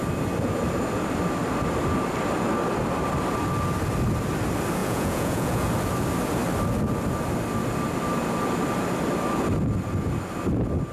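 Chiba New Town Railway 9800 series train standing at the platform, its onboard equipment running with a steady rushing hum and a thin, steady high whine over it.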